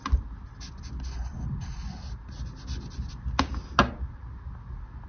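Pencil scratching and rubbing on paper in short sketching strokes, with a sharp tick about half a second in and two more near the middle.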